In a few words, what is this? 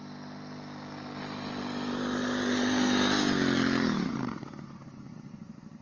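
UTV engine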